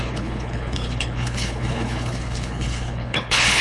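Aluminium foil crinkling as it is folded around potatoes, the loudest part, starting near the end after a sudden break. Before it, a steady low hum with faint clinks of handling.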